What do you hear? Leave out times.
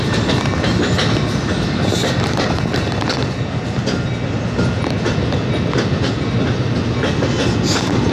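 New Jersey Transit Multilevel passenger coaches rolling past, a steady rumble broken by the wheels clicking over rail joints.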